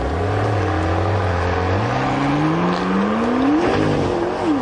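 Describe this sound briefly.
Sports car engine accelerating hard again and again: the pitch climbs and drops sharply many times, as with quick gear changes or repeated revving.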